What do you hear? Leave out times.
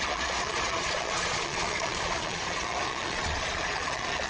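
Tubewell water gushing from a pipe into a concrete tank, a steady rush of pouring and churning water.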